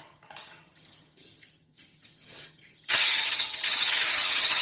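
Impact wrench hammering on the front hub's CV axle nut, starting abruptly about three seconds in and running loud and steady. A few light knocks of tool handling come before it.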